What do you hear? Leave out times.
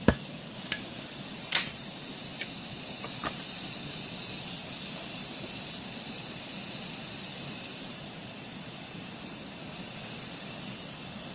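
A hand blade chopping at a pole on the ground.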